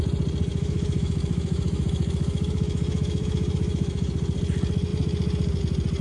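Motorcycle engine idling steadily, with a fast, even beat.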